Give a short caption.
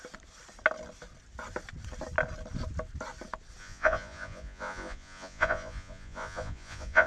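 Thin wooden rolling pin rolling and knocking on a round wooden board as flatbread dough is rolled out thin.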